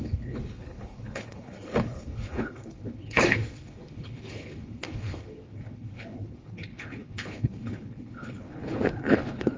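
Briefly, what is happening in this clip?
Scattered faint knocks, scrapes and rustles of hands settling a kaffir lime's root ball into a white plastic plant pot.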